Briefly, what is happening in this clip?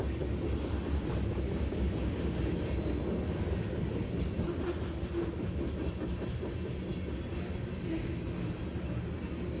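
Loaded covered hopper grain cars of a freight train rolling past, their steel wheels rumbling and clattering steadily over the rails.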